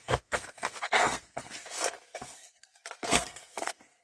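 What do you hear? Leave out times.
Glued paper being pressed and smoothed with a bone folder, with paper crinkling.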